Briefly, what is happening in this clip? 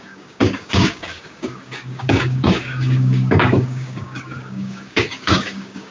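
A football kicked with the left foot against a metal screen wall and trapped on the rebound.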